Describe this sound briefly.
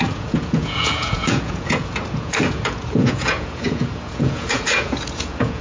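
Battery pack of sealed lead-acid batteries being slid into an APC 3000VA UPS's sheet-metal battery bay: a run of irregular knocks, clicks and short scrapes.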